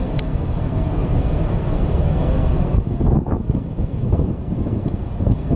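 Steady, loud background noise of ship's engine-room machinery, with a few faint muffled sounds in the second half. It cuts off suddenly just before the end.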